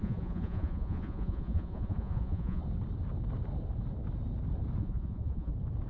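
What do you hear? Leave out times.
Steady low rumble of wind buffeting the microphone on a moving vehicle, mixed with road noise.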